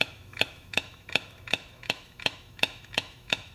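Steady mechanical ticking: sharp, evenly spaced clicks with a short metallic ring, a little under three a second.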